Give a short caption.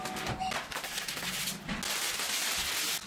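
Hand spray bottle misting water onto car window glass: a run of quick spritzes.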